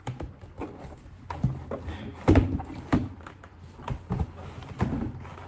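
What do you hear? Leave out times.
Cardboard box and its cardboard insert being handled while unboxing: flaps and card rustling, scraping and knocking.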